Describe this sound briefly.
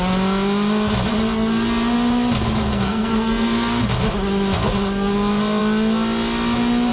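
Mini John Cooper Works WRC's 1.6-litre turbocharged four-cylinder engine, heard from inside the cockpit, driven hard on a rally stage. The revs climb in each gear and drop at each quick shift, over and over.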